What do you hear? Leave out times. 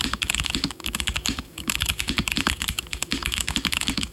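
Fast, continuous typing on a custom Wooting60 mechanical keyboard with broken-in Cherry MX Purple switches, a carbon fibre plate, gummy O-ring mount and doubleshot ABS keycaps: a dense stream of keystroke clacks, broken by a few short pauses.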